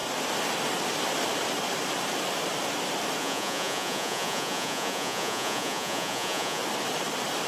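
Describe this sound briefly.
River water rushing in a steady, even stream.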